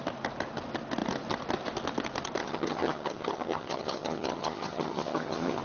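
Wheeled suitcases and footsteps on a paved platform: a dense run of quick, irregular clicks and clatters as luggage wheels roll over the paving.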